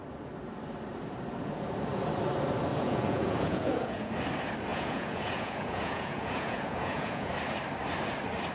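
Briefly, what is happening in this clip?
Express passenger train passing through a station at speed.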